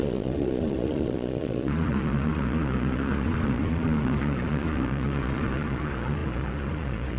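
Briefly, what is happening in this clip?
A Massey Ferguson tractor's diesel engine running.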